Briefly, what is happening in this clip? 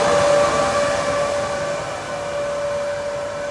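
Trenord regional train with an electric locomotive rolling past a station platform.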